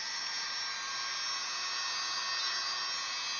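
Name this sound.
nail drill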